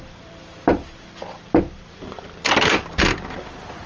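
Three sharp knocks on a front door with frosted glass panels, a little under a second apart, then the clatter of the door being unlatched and pulled open, after which a low rumble of outdoor air comes in.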